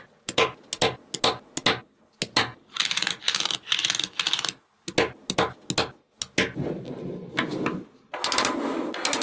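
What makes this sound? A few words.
magnet balls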